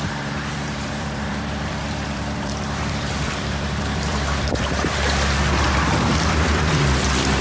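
Water splashing and trickling where a fishing net is hauled up out of a creek, growing louder about five and a half seconds in. A steady low hum runs underneath, and there is one sharp click about four and a half seconds in.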